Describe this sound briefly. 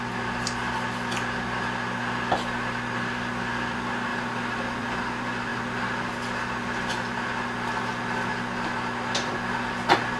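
A microwave oven running with a steady hum throughout. A few light knocks of a kitchen knife on a plastic cutting board as squid is cut.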